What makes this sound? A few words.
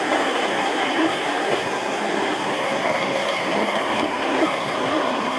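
model train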